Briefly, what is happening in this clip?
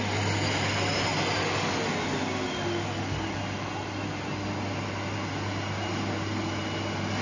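Vacuum cleaner running steadily, heard at its hose.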